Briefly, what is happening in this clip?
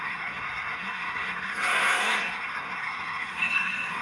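Miniature diesel locomotive sound from an ESU LokSound V5 micro decoder in a Kato N scale E5A, played through its tiny speaker.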